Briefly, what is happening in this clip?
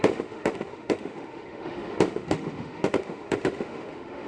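Aerial fireworks bursting overhead: a long run of sharp bangs at uneven intervals, some coming in quick clusters.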